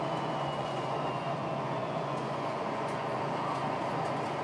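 City bus underway, heard from inside the passenger cabin: a steady low engine drone under road and cabin rumble. A faint high whine drifts slowly down in pitch over the first couple of seconds.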